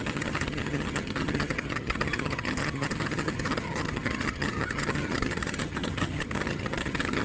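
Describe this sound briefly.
Fireworks display in full swing.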